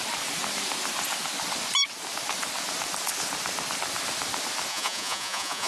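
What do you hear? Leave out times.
Steady rush of a creek running over rocks.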